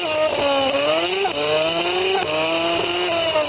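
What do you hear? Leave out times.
Pit bike supermoto's engine heard from a camera mounted on the bike, revving hard and dropping back over and over.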